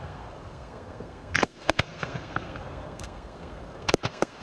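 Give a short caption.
Fireworks display: aerial shells bursting in a long run of sharp bangs at irregular intervals, often several in quick succession, each trailing an echo.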